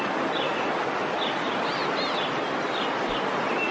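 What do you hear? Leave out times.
Rushing river water, a steady unbroken hiss of flowing water. Small songbirds chirp over it throughout.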